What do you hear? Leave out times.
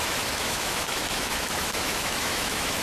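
Steady light rain: an even, gentle hiss with scattered individual drops ticking close by.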